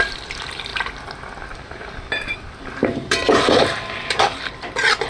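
Mushroom curry sizzling steadily in a hot steel kadhai as water is ladled in at the start. From about halfway on, a steel spatula scrapes and clatters against the kadhai as the curry is stirred.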